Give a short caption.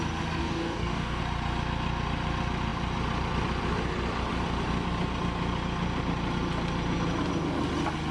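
Diesel engine of a JCB 3CX backhoe loader running steadily.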